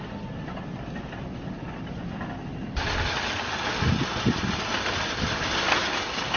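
Wire shopping cart rolling, first as a quieter low rumble over a store floor. About two and a half seconds in it turns to a louder, steady rattle of the empty cart's wheels and basket over concrete pavement, with a few knocks.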